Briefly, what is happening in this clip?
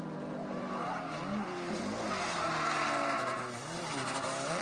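Drift car engine revving hard, its revs climbing and dropping over and over as the throttle is worked through a slide, with tyres squealing throughout.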